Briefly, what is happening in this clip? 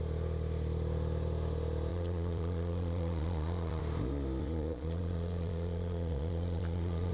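Yamaha XJ6 inline-four motorcycle engine with an open, de-baffled exhaust, heard while riding.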